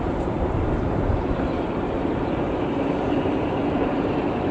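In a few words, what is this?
engine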